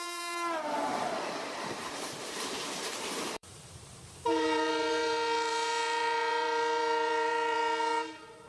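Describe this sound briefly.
Indian Railways locomotive horns.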